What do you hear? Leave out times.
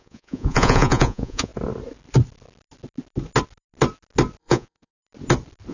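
Nissan Qashqai J10 handbrake lever being worked, its ratchet clicking.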